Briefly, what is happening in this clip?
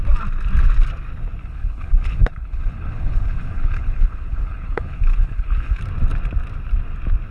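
Mountain bike descending a dirt singletrack at speed: wind buffeting the microphone over tyres rolling and skittering on dirt and gravel, with sharp knocks and rattles as the bike hits bumps, a few of them standing out.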